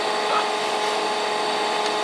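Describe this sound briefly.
Steady room hum from running equipment, with several constant whining tones, broken only by a few faint scattered clicks.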